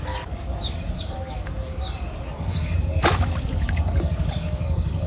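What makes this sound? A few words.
bird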